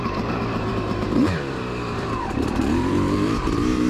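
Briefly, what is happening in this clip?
Dirt bike engine ridden hard, its pitch climbing again and again as the throttle opens and dropping back between pulls, with short lifts off the throttle a few times.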